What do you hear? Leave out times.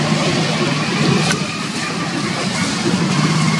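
A motor vehicle engine running steadily, heard as a low, even hum under outdoor background noise.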